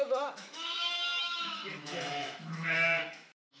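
Sheep bleating: two long bleats, each about a second, then the sound cuts off abruptly shortly before the end.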